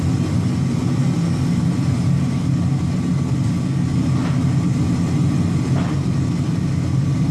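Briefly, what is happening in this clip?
Heavy forge-shop machinery running steadily with a low, unchanging drone.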